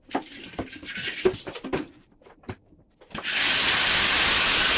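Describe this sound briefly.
A few light knocks and handling clicks.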